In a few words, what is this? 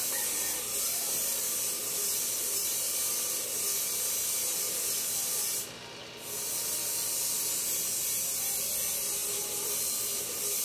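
power tool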